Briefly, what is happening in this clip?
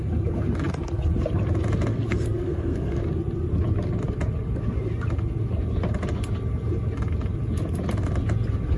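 Electric deep-drop reel winding in line under the load of a hooked fish: a faint motor whine that slowly sags in pitch, over a steady low rumble.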